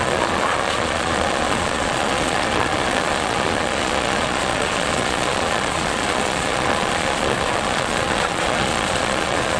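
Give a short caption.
GIPO R131C tracked mobile impact crusher running under load: a steady, dense rattle and rumble of rock being crushed and crushed stone pouring off the discharge conveyor, with a faint steady hum underneath.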